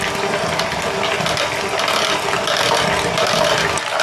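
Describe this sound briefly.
Electric hand mixer running, its beaters whipping pastry cream and butter in a stainless steel saucepan: a steady motor whine with beaters clicking and knocking against the metal pan.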